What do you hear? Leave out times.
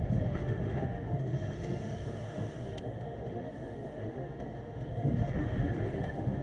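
Scuba diver breathing through a regulator underwater.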